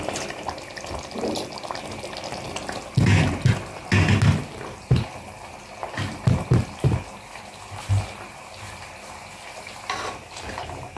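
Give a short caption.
Tomato stew simmering in a pot, bubbling softly, with several knocks and thumps.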